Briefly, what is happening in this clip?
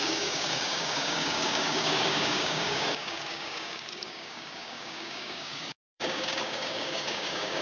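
N gauge model trains running: the steady whirr of the small electric locomotive motors and their wheels on the track, wavering slightly in pitch.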